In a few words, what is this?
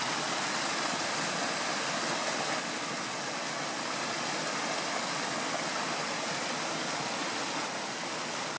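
waterfall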